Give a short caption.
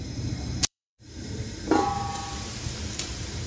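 A metal spoon stirs vegetables in a large aluminium pot of boiling water, clinking a few times against the pot, over a steady hiss.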